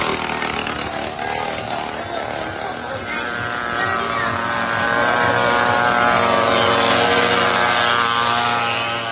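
Small mini-motorbike engines running, their pitch wavering up and down with the throttle. The sound grows louder past the middle and eases near the end.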